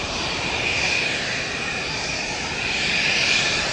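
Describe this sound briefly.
Mitsubishi F-2 fighter's General Electric F110 turbofan running at taxi power: a steady jet whine over engine rumble.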